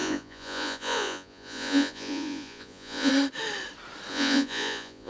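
A woman crying in gasping sobs: a string of short, shaky breaths with a catch in the voice, roughly one a second.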